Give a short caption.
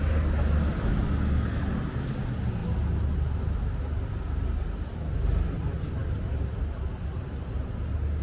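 Steady low engine rumble from a tour boat passing on the river, mixed with road traffic.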